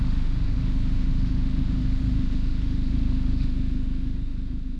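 VW Golf V GTI's 2.0-litre turbocharged four-cylinder idling steadily, heard close at the twin exhaust tips, fading out near the end.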